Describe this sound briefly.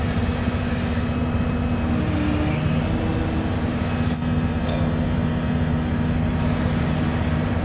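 Liebherr LTM 1070-4.2 mobile crane running steadily as it works its hoist winch, engine and hydraulics under load.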